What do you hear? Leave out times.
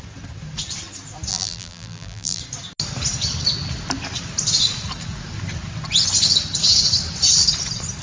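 Baby macaque squeaking over and over in short high-pitched cries.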